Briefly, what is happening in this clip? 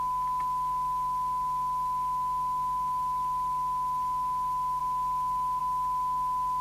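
A steady 1 kHz test tone from the Eurosonic ES200 handheld CB radio's loudspeaker: the demodulated tone of the signal generator's test signal, used while the receiver's detector is being aligned.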